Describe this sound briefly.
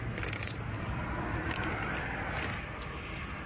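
Crinkly potato chip bag rustling as a hand rummages in it, with scattered sharp crackles and crunches of chips being taken out and eaten.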